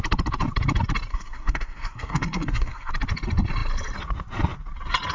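Footsteps crunching over pond ice, with a long metal ice bar scraping and knocking against the frozen surface in a dense, irregular crackle.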